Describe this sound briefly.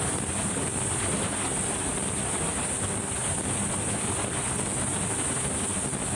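Backpack brush cutter's small two-stroke engine running flat out, held at a steady high speed and loud.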